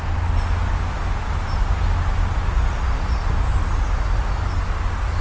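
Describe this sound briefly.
Woodland ambience: a steady low rumble with faint, scattered high bird chirps.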